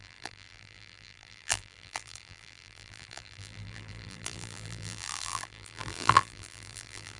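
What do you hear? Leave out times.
A small paperboard cosmetics box being handled and opened by hand: scattered clicks and snaps with spells of cardboard rustling and scraping.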